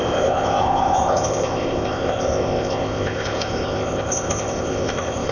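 Birdsong from a bird video playing through a smartphone's small speaker: short high chirps about a second in and again past four seconds, over a steady hiss.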